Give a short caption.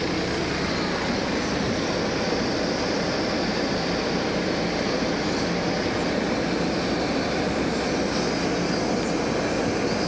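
Car driving through a flooded street in a downpour, heard from inside the cabin: a loud, steady rush of water spray and rain mixed with the car's running noise.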